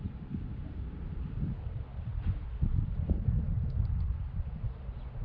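Wind buffeting the microphone: an uneven low rumble with irregular soft thumps.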